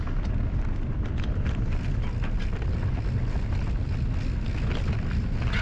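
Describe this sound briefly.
Heavy wind rumble on the microphone over the rattle and crunch of a mountain bike riding fast over rough, stony ground, with frequent small knocks and clatters.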